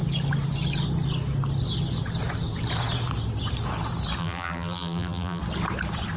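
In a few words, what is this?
birds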